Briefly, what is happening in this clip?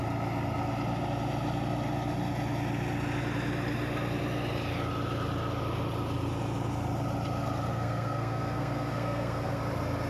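Stationary wheat thresher running at steady speed, driven by a Massey Ferguson 260 tractor: a continuous drone of the tractor engine, the spinning threshing drum and the blower.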